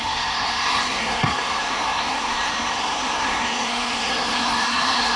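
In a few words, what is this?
heat gun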